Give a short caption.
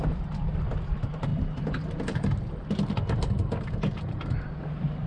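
Boat's outboard engine running steadily at trolling speed, with wind and water noise.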